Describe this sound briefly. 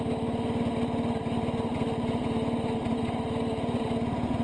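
International Cub Cadet 80 garden tractor's single-cylinder Kohler engine running steadily under load as the tractor drives along a dirt trail, heard up close. The hum holds an even pitch throughout.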